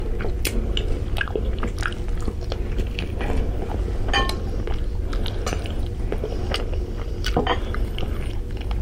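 Person chewing and biting rotisserie chicken eaten by hand, with many irregular sharp wet mouth clicks.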